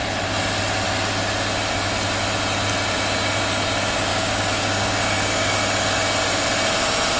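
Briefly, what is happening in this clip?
A heavy diesel truck running with a steady low engine drone as it approaches slowly.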